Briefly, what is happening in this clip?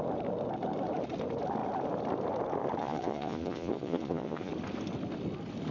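Downhill mountain bike running fast over a dirt and rocky trail, with steady tyre noise and constant rattling and knocking of the bike over bumps.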